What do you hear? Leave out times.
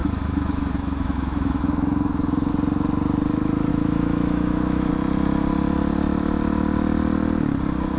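Suzuki DRZ400SM supermoto's single-cylinder four-stroke engine running under way, ridiculously loud.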